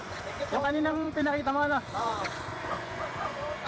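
Short voice-like calls with rising and falling pitch between about one and two seconds in, over steady wind and rolling noise.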